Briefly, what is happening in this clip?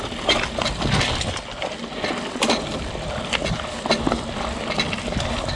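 Mountain bike ridden fast over a dirt singletrack: a continuous rumble of tyres on dirt, with the bike rattling and many sharp knocks as it goes over bumps and roots.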